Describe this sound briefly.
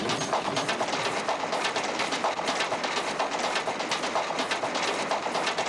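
Rapid rhythmic clattering of a ride running at speed along a track, like wheels over rail joints.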